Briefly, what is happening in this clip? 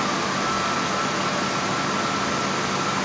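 Steady background room noise: an even hiss with a low hum and faint thin whining tones that come and go, with no distinct events.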